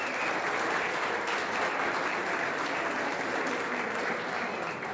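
Audience in a hall applauding with steady clapping that dies away near the end.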